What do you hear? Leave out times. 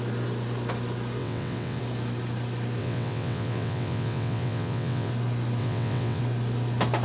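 Steady low hum with fan-like noise from a running kitchen appliance.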